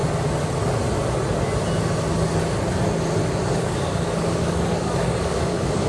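Samosas deep-frying in a large karahi of oil, a steady sizzle over a low, even rumble.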